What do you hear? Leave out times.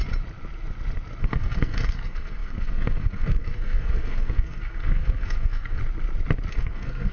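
Mountain bike rolling over a rough, rocky dirt road, heard from a chest-mounted action camera: a steady rumble of tyres and wind on the microphone with frequent rattles and knocks from the bike over the stones.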